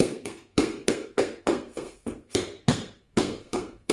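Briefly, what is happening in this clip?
Tap shoes striking a hard floor in a tap-dance step combination.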